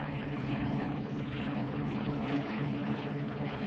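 Propeller-driven aerobatic aircraft's piston engine running loudly and steadily, a continuous propeller drone.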